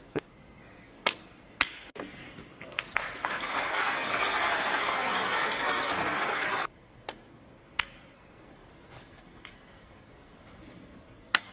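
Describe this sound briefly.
Sharp clicks of snooker balls: the cue tip striking the cue ball and balls knocking together, a few at a time.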